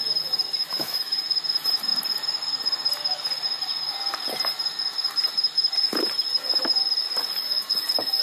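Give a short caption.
A steady, high-pitched insect trill, typical of crickets, runs unbroken, with irregular footsteps and scuffs on a stony path.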